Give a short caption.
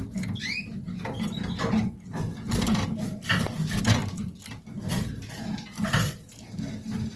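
Close, irregular rustling and scratching with soft knocks, among nesting fibres, with a few brief high chirps from a canary.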